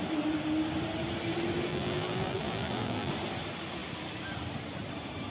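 Steady wind and surf noise on the shore, with a passing vehicle's low drone that sinks slightly in pitch and fades out about halfway through.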